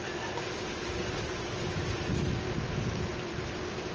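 Outdoor background noise: wind rumbling on the microphone in gusts, strongest a little past the middle, over a steady hiss and a faint steady hum.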